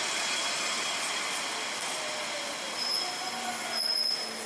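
City street traffic with a red double-decker bus driving past close by: a steady rush of engine and road noise, with a high squealing whine and a lower falling whine coming in during the second half.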